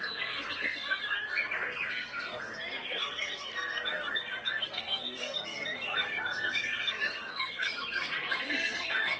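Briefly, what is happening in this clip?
Several caged white-rumped shamas (murai batu) singing at once in a songbird contest: a continuous dense mix of loud whistles, rapid trills and harsh chattering phrases, with a murmur of human voices beneath.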